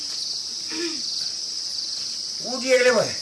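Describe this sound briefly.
Crickets chirring steadily, with a short call that rises and falls in pitch.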